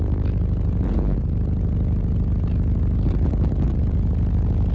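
A 10,000-watt car-audio subwoofer wall playing bass very loud inside the truck's cab, a continuous deep low end with no break.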